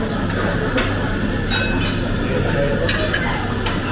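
Buffet restaurant ambience: a steady low hum and background chatter, with several light clinks of china and metal serving utensils.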